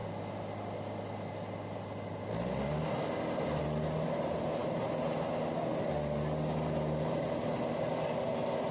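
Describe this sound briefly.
Mahindra 475 DI tractor's diesel engine running under load as it strains to pull a sand-laden trolley out of soft ground.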